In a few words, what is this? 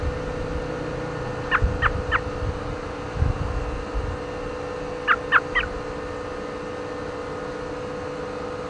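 robin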